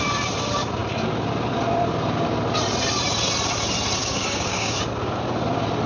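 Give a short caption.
Home-built engine-driven circular sawmill cutting leucaena (lamtoro) wood.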